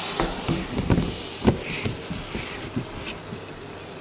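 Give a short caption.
Steady rush of water pouring into a plastic water tank, with several hard plastic knocks as the tank's lid is handled and shut.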